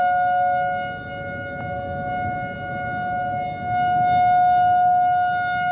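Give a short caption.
Outdoor warning siren sounding a steady chord of tones that holds its pitch while its loudness slowly swells and fades.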